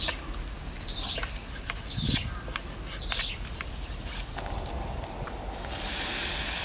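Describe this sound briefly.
Pork sizzling on a wire grill over a wood fire.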